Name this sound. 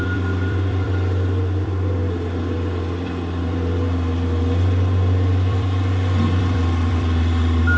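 skid-steer loader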